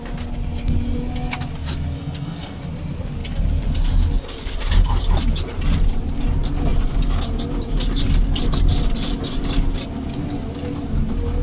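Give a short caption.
Komatsu 931.1 forestry harvester heard from inside its cab: the engine running under load with a hydraulic whine that shifts in pitch as the crane and harvester head work.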